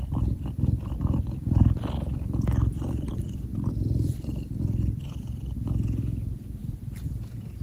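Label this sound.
cat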